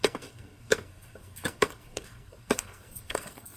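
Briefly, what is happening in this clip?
Irregular sharp clicks and taps with light rustling as the padded liner and cheek pads of a motorcycle helmet are pressed and fitted into the shell by hand, plastic tabs and fasteners knocking against the shell.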